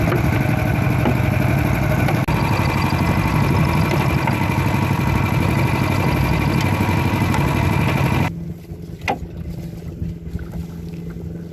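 Small fishing boat's engine running steadily under way, then throttled back to a quiet idle about eight and a half seconds in as the boat slows to lay its net.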